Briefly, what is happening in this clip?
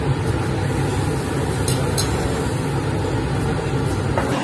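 Steady low rumble with a hiss of kitchen background noise.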